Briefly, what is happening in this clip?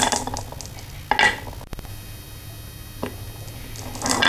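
Marbles running on a wooden marble run.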